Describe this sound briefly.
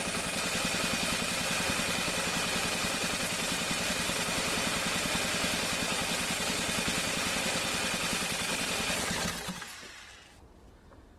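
Electric drill spinning over a small engine's crankshaft in an attempt to start it, with the drill motor's high whine over the churn of the engine turning.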